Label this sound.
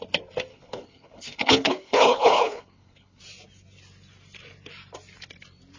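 fishing net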